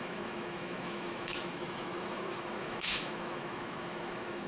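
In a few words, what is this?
lighter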